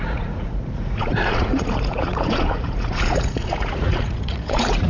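Water splashing and sloshing in several short bursts as a small bass is landed and released back into the pond.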